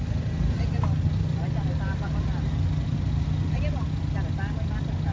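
A vehicle engine idling with a steady low rumble, with faint voices in the background.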